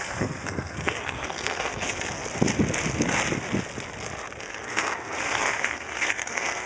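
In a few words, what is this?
tarp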